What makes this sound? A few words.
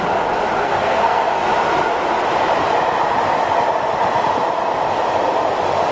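steam locomotive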